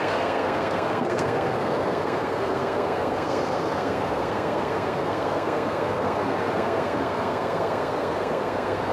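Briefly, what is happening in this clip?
Steady, even background noise of a large indoor gymnastics arena.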